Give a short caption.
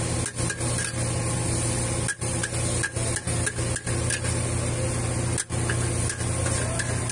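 Noodles stir-frying in a large wok over a gas burner: a steady roar from the burner and the frying, with the metal spatula scraping against the wok.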